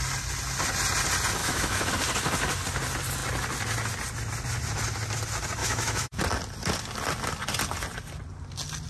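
Sand pouring out of a plastic sand bag onto gravel, a steady crackly hiss with the bag crinkling. About six seconds in comes a series of four loud knocks within a second and a half.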